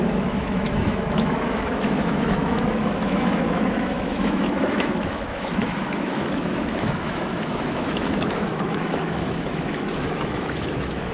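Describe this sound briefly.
Boat motor running under way, with wind noise on the microphone.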